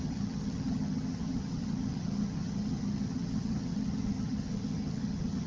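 Steady low machine hum with two close low tones over a faint even hiss, unchanging throughout.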